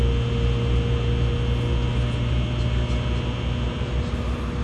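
Running noise of a 700 Series Shinkansen heard inside the passenger cabin: a steady low rumble with a faint steady hum.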